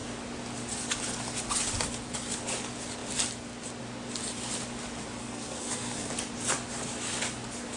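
Hands rustling and scraping the nylon fabric of a paragliding harness's reserve container as its closure flaps are worked and the closing loop is threaded through them, with irregular short crinkles and scratches.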